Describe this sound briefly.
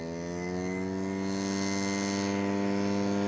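Mini-Max ultralight's engine and propeller at full throttle for takeoff.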